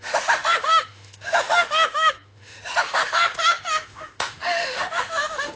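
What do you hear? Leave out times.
People laughing hard in several loud bursts of repeated 'ha-ha' syllables.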